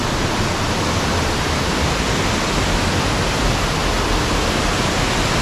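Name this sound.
waterfall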